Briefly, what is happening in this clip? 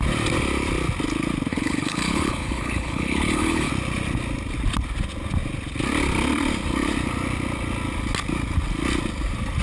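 Dirt bike engine revving up and down as it is ridden hard along a rough trail, with frequent knocks and clatter as the bike bounces over the ground.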